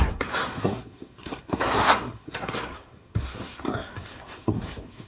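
Plastic dough scraper and hands working a log of dough on a floured wooden board: a sharp knock at the start, then soft scraping and rubbing with a couple of lighter taps.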